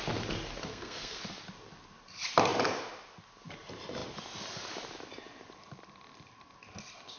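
A small plastic toy hits bare wooden floorboards with one sharp knock about two and a half seconds in, with handling and shuffling noise before it.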